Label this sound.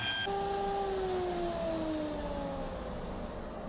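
router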